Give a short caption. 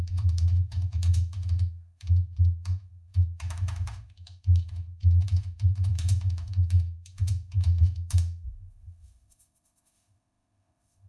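Typing on a computer keyboard close to the microphone, each keystroke with a dull low thud under the click.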